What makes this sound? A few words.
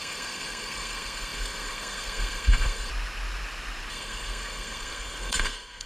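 shotgun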